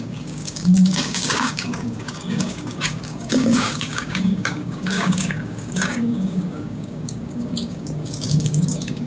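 Fingers tearing a flaky layered flatbread topped with chicken curry: faint, irregular crisp tearing and crackling, in short clusters.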